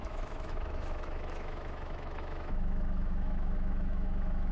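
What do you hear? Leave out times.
Engine of a 4x4 camper truck running steadily.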